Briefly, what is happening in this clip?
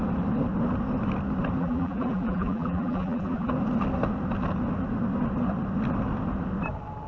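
JCB 55Z mini excavator's diesel engine running steadily at working speed.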